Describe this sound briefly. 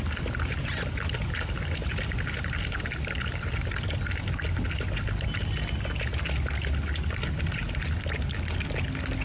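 Several puppies lapping milk from a plastic bowl: a steady, dense run of wet lapping clicks from their tongues.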